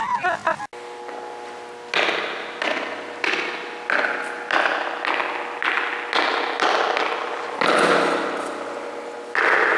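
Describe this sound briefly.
Sneakered footsteps stomping across a tile floor, each step echoing off hard surfaces.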